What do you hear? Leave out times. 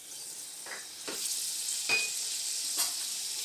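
Crushed onions and ginger-garlic paste sizzling in sesame oil in a pressure cooker, stirred with a metal spoon that scrapes and clicks against the pot a few times.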